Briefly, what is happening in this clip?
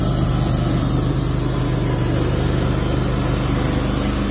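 Wood-Mizer LT15 Wide portable band sawmill running.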